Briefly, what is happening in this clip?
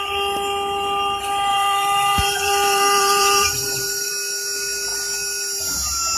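CNC router spindle cutting a sheet of board.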